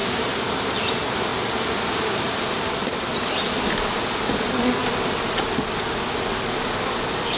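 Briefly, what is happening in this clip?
Honeybees buzzing in large numbers around a frame lifted from an opened hive: a dense, steady drone.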